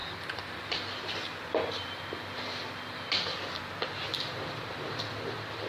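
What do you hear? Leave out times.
A wooden spatula stirring cooking pineapple jam in an aluminium wok, knocking and scraping against the metal at uneven intervals. Four knocks stand out from the smaller ones.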